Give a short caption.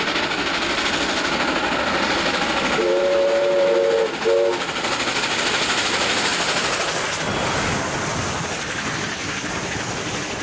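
Steam locomotive 5917, an NSW 59 class 2-8-2, passing with its train of passenger carriages, running loud and steady.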